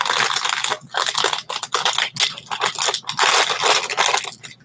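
Crinkly packaging being handled, an irregular crackling rustle.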